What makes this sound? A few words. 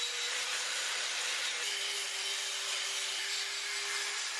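angle grinder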